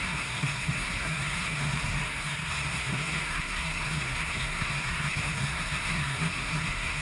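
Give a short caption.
Motorcycle riding at road speed, heard from a camera mounted on the bike: steady engine drone mixed with wind rushing over the microphone.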